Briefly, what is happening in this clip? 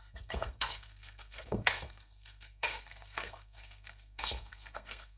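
Fork clinking and scraping against a stainless steel bowl while mixing ground beef with eggs and salt.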